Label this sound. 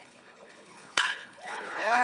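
baseball bat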